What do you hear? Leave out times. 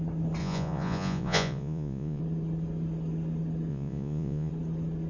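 Steady low appliance hum with scattered light clicks and knocks as a kitten bats a small toy across a tile floor.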